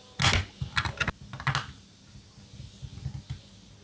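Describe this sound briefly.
Small plastic scale-model car parts being handled and pressed into place: scattered clicks and taps of clear plastic glazing against the painted body.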